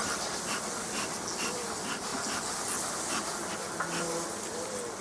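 Honeybees buzzing over an opened hive colony: a steady hum, with single bees droning past now and then in a rising and falling tone.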